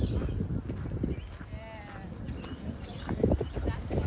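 Footsteps on a gravel path at a steady walking pace.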